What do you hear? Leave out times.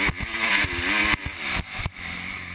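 Motocross dirt bike engine revving hard, its pitch climbing and dropping again and again as the bike is ridden around the track. It is heard from a helmet-mounted camera, with wind rushing over the microphone and jolts from the bumps.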